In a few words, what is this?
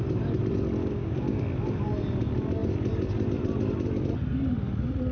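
dirt bike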